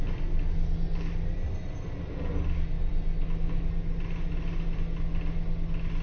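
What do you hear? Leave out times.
City bus running along the road: a steady low engine drone with faint knocks.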